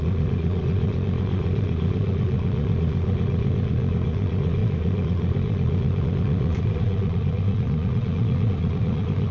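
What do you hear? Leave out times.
Twin-turbo big-block Chevy C10 engine idling steadily, heard from inside the stripped-out cab.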